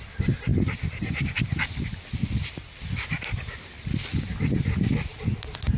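Wind buffeting the microphone in irregular low gusts, with a couple of sharp clicks near the end.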